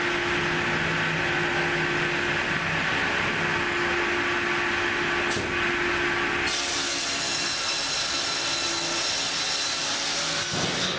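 Circular saw blade of a sliding-table log sawmill cutting through a round log: a steady hum under loud hissing saw noise. The sound of the cut shifts about six and a half seconds in.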